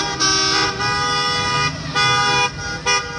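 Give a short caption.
School bus horn honking in several long blasts, over the low running of the bus's engine.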